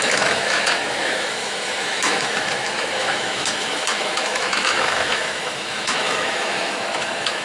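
Steam iron being pushed over quilt batting: a faint hiss with a few scattered light clicks and taps as it slides and is set down.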